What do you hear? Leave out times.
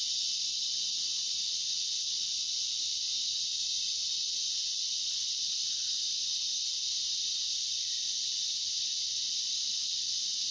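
Dense, steady high-pitched chorus of rainforest insects, an unbroken shrill hiss with no pauses.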